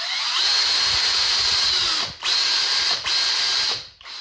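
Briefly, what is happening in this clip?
Makita cordless drill's brushless motor, run without Hall sensors by a sensorless controller, spinning in reverse.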